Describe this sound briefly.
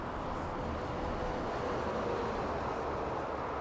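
Scania V8 trucks with open exhaust pipes driving past on a motorway: a steady, loud low engine rumble mixed with tyre and traffic noise.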